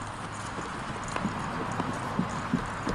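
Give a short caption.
Hoofbeats of a horse trotting and cantering on grass: a run of soft, irregular thuds over a steady background hiss.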